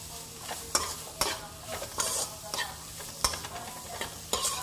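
A metal spatula stirring and tossing shredded cabbage and carrot in a wok over a frying sizzle. The spatula clacks against the pan at uneven intervals, about once or twice a second.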